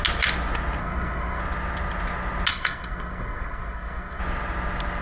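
Self-adjusting wire stripper snapping shut and releasing as it strips insulation off the wire ends: two sharp clicks close together near the start, then another sharp click about two and a half seconds later.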